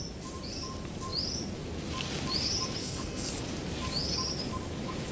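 Forest ambience: a bird repeating short, high, rising chirps every half second to a second, with a fainter rapid pipping and a steady low rush of background noise.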